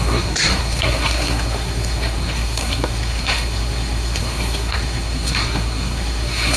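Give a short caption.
A dog's small mouth and paw noises on a hardwood floor.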